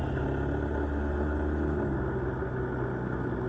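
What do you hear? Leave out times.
Racing kart engine heard from onboard the kart, running continuously at a loud level. Its pitch rises and falls as the throttle is worked through the corners.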